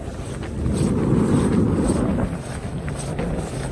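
Wind buffeting the microphone: a low, uneven rumble that swells about a second in and eases briefly after two and a half seconds.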